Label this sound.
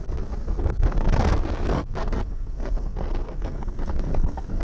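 wind noise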